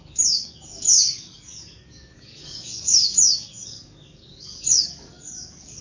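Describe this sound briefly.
Female white-eye (pleci) calling busily.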